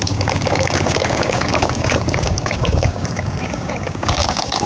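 Crackling, rustling handling noise on a handheld phone's microphone: a dense run of small clicks that grows louder near the end.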